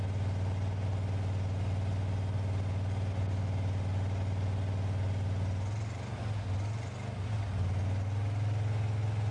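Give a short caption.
Pontiac 462 cubic-inch V8 (a 1966 421 bored and stroked) with Tri-Power triple two-barrel carburettors, running on an engine test stand with a steady low rumble.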